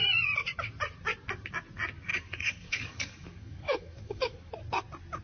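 A cat yowling: one loud, wavering high call, then a run of short meowing calls, about three or four a second, that cuts off suddenly near the end.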